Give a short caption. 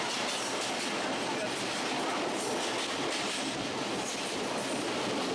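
Betna Express passenger train running on the rails: a steady rumble and clatter of wheels and carriage, with occasional brief high squeaks.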